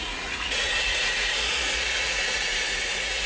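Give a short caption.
Car-wash vacuum hose sucking air through a crevice nozzle as it works over a car's floor.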